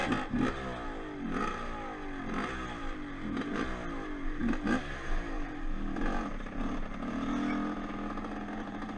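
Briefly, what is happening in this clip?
Yamaha Blaster's single-cylinder two-stroke engine being ridden hard, its pitch climbing and dropping again and again as the throttle is opened and rolled off.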